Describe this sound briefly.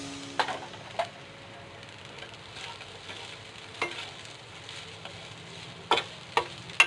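Fried rice and bean sprouts sizzling in a nonstick pan while a wooden spatula stirs and tosses them.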